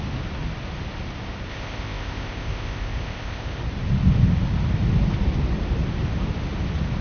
poznan, windy hill district, apartment - storm
11 May 2012, 21:57